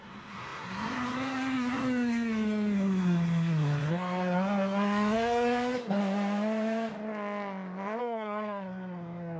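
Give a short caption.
Citroën C2 R2 rally cars' four-cylinder engines revving hard at full throttle, the pitch climbing and dropping again and again through gearchanges and braking.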